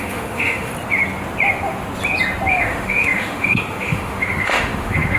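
A small bird chirping over and over, short notes about two a second, with a couple of sharp clicks.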